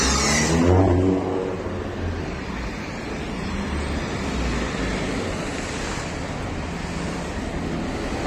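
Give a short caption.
Street traffic: car engines running and passing close by, their pitch rising and falling.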